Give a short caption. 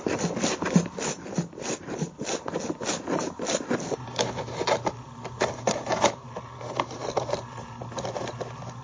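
Plastic mechanism of a Hot Wheels car wash playset being worked by hand, turning the foam-roller wash tube.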